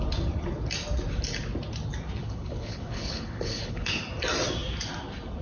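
Scattered soft clicks and taps of chopsticks picking up a steamed momo from the plate, with faint mouth sounds of eating near the end.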